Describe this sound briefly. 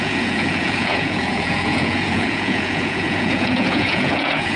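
Manitou backhoe loader's diesel engine running steadily while it digs.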